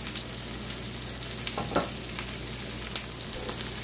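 Chicken patties frying in shallow grease in a griddle pan, a steady sizzle with scattered crackling pops. A brief louder sound about two seconds in.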